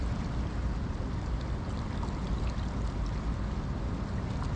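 Steady rush of sea water with a low rumble underneath.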